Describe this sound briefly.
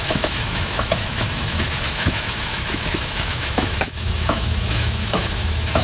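Pork and vegetable fried rice sizzling in a nonstick pan as a wooden spatula stirs and tosses it, with many scattered light clicks and taps of the spatula against the pan over a steady hiss.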